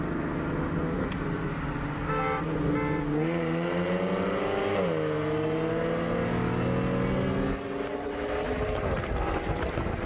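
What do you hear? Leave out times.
Turbocharged four-cylinder engine of a 2018 Hyundai Elantra Sport accelerating hard, heard from inside the cabin. Its pitch climbs steadily and drops back at each upshift, several times over.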